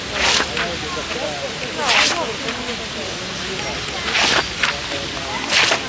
artist Vlado Martek making his way through town at the speed of posing white sheets of paper (A4) on the pavement
City of Zagreb, Croatia